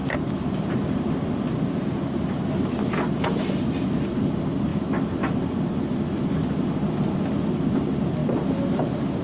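Steady low background noise of a large, busy lab room, with a few short light clicks and taps scattered through it, the sharpest a moment after the start and just before the end.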